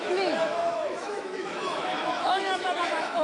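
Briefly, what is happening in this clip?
Many voices talking over one another in a parliamentary chamber: members chattering and heckling while the house is out of order.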